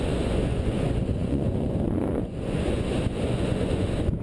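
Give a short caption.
Wind rushing over the camera microphone on a fast downhill ride, a loud, steady rumbling noise heavy in the low end, with a few brief dips.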